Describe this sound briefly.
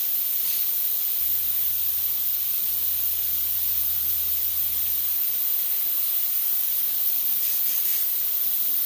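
A steady, high-pitched hiss with no change in level, with a few faint ticks.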